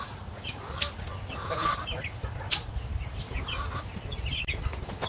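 Chickens clucking softly, with a few light knocks.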